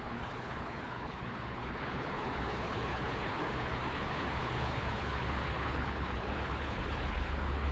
fahrzeugresonanzen in autotunnel unter gleisweg - hauptzufahrtsstrasse, mittags
soundmap nrw:
topographic field recordings, social ambiences
huelsenstrasse, tunnel